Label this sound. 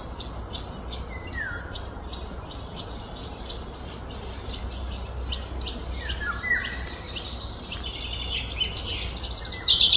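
bird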